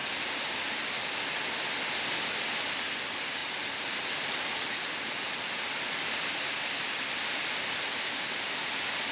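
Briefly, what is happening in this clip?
Heavy rain falling steadily on wet tiled paving and a flooded street, a dense, even hiss.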